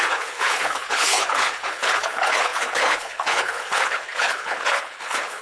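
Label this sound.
footsteps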